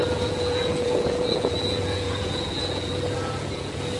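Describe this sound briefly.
Ferry engines running: a low steady rumble with a constant hum above it.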